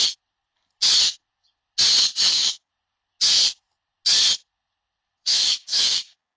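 Blue jay giving harsh jay calls: eight short calls about a second apart, two of them in quick pairs.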